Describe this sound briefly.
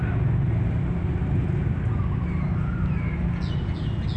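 Outdoor ambience of birds chirping over a steady low rumble of passing traffic.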